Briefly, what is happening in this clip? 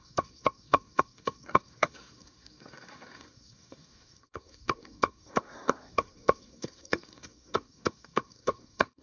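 Cleaver chopping banana stem on a wooden chopping block.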